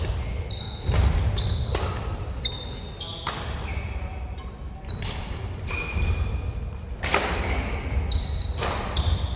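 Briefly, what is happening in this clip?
Badminton rackets striking a shuttlecock and shoes squeaking on a wooden court floor, a steady run of sharp hits with short high squeaks in between, echoing in a large sports hall.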